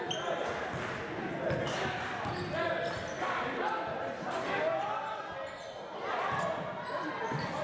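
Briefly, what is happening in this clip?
Basketball dribbled on a hardwood gym floor, its bounces mixed with the voices of players and onlookers echoing in a large gymnasium.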